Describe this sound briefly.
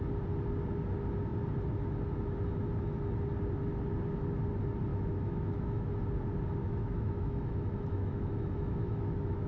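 Steady airliner cabin noise from a window seat over the wing of an Airbus A320-family jet in flight.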